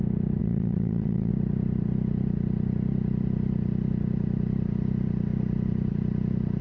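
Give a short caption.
Motorcycle engine idling steadily, heard up close from a camera mounted on the bike itself, with no revving.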